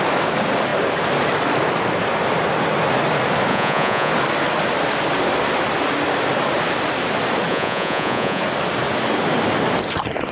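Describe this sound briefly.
Fast, foaming water rushing down a wild-river water slide channel, heard close up from a camera riding at water level.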